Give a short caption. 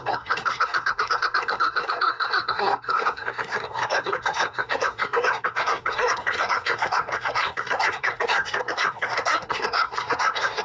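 Chukar partridges calling.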